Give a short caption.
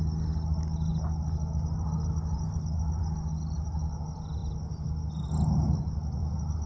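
Insects trilling steadily in a high, unbroken pulsing tone.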